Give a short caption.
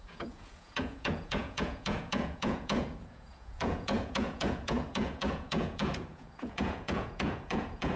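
Claw hammer driving a nail into a wooden filler strip on barn siding.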